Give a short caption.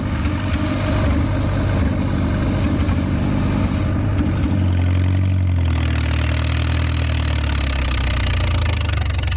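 McCormick-Deering Super M tractor's four-cylinder gasoline engine running as it drives along the road.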